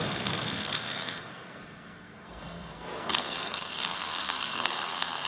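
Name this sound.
arc welder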